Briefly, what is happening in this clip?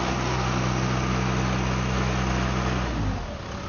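Cat forklift engine revving up in steps and holding high revs under hydraulic load while the mast lifts a clamped paper roll.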